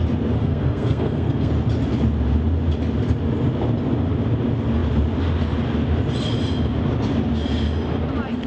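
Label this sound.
train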